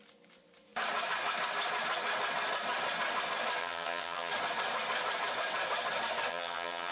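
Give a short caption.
Turning tool cutting into a large spinning wood bowl blank on a Oneway 2436 lathe: a loud, steady shearing noise of wood being cut, with the lathe running underneath.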